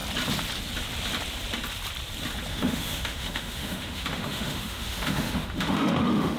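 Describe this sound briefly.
Footsteps crunching and rustling through dry grass and fallen leaves.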